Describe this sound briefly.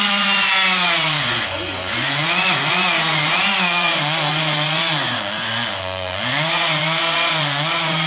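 Chainsaw running at high revs.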